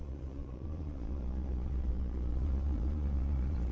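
Low, steady rumble of a car being driven along a road, getting louder a little over a second in.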